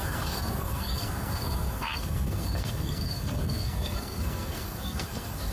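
Insects chirping in short, evenly repeated trills about twice a second, over a steady low rumble. A single falling whistle sounds about two seconds in.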